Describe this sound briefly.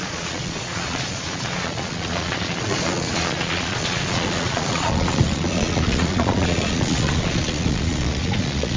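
A fire roaring and crackling.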